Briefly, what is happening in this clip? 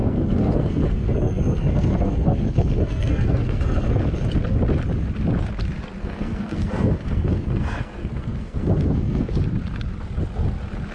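Wind noise on the microphone of a mountain bike on the move, with frequent clicks and knocks from the bike rattling over rough, wet trail.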